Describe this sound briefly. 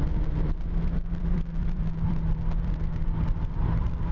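VW Polo's engine heard from inside the cabin while being driven on a track.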